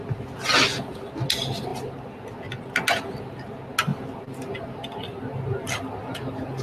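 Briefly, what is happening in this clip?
Hand tools being handled on a metal equipment cart.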